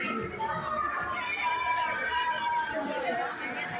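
A group of children's voices singing together in long held notes, with chatter from others around them.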